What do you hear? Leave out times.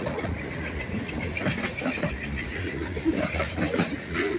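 Freight cars of a diesel-hauled train rolling past close by: wheels clacking over the rail joints amid a steady rumble.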